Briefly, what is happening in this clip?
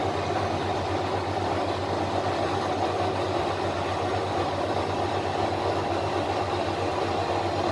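A 1988 Miele WS 5406 front-loading washing machine running steadily mid-cycle, with a continuous motor hum and its drum turning with water and laundry.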